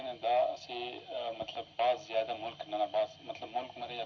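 Speech only: a voice talking without pause, with the narrow, boxy sound of a broadcast.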